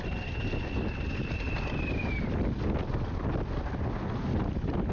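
Wind buffeting the microphone: a steady, rushing roar, heaviest in the low end. A faint high whistling tone runs through the first two seconds or so and sags slightly in pitch just before it fades.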